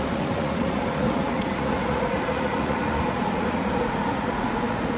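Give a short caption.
Electric train moving through the station: a steady rumble of wheels on rails with a low hum.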